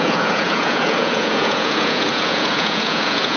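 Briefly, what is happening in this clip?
G scale model diesel train rolling past on its track, with steady running noise from its motors and wheels.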